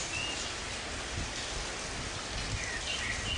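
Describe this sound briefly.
Steady rain falling and spattering, with a bird giving short chirps several times.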